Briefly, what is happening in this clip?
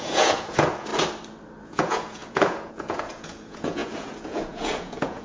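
Kitchen prep: a run of knocks, clicks and rustles as things are handled and set down on the counter.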